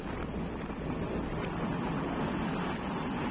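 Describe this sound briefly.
Steady running rumble of a moving passenger train, with wind blowing on the microphone.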